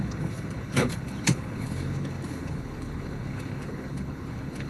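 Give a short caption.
Steady low hum of a motor vehicle's running engine, with cars passing by on the highway.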